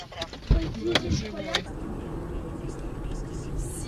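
A thump and a few spoken words inside a car in the first two seconds, then steady engine and road noise heard from inside the car's cabin.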